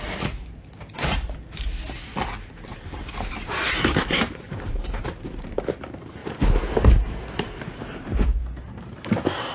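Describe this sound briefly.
Cardboard shipping case being slit open with a blade and its flaps torn away: a string of rasping cuts and tears in the cardboard, with dull knocks as the case and boxes inside are handled.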